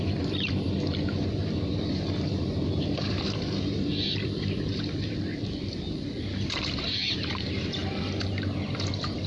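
A hand splashing and patting shallow muddy water around a plastic bottle trap, with irregular small sloshes and a couple of sharper slaps near the end. A steady low hum runs underneath.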